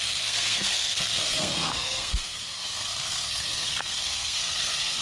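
Small fish sizzling in hot oil in a frying pan. The hiss fades over the first half, and there is one dull thump a little after two seconds in and a sharp click near four seconds.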